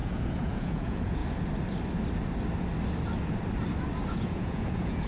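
Steady rushing roar of the Rhine Falls waterfall and river, with a few short bird calls over it in the middle and second half.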